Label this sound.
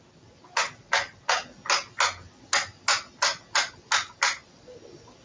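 clicks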